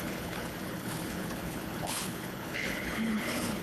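Forks twirling noodles on plates, faint and quiet, with one short scrape about two seconds in.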